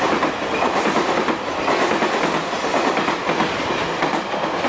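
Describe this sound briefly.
Super Green Shuttle Liner container freight train passing at speed, its wheels clattering rhythmically over the rail joints with a steady rumble.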